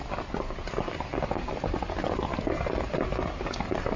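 Heavy rain falling on a Panda VC tarp overhead, heard as a dense, irregular run of drop hits, some much louder than others.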